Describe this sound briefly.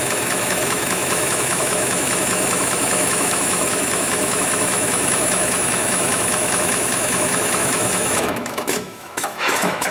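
HIGHTEX 7273PLK automatic programmable pattern sewing machine stitching a heavy military belt at a rapid, steady pace.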